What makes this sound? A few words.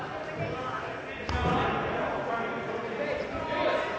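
voices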